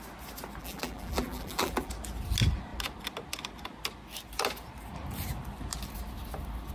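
Torx screwdriver backing the screws out of a heat pump's sheet-metal front cover: scattered small clicks and ticks, the loudest about two and four seconds in.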